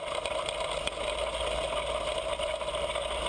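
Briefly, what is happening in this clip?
Mini bike's small engine running steadily under way, with wind rumbling on the handlebar-mounted camera's microphone.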